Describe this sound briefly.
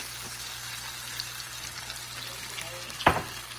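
Shrimp and spinach, with Alfredo sauce going in, sizzling steadily in a frying pan.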